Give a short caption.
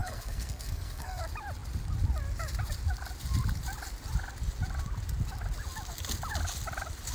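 A flock of wild turkeys feeding and calling, with many short calls overlapping one another without a break. A low rumble runs underneath.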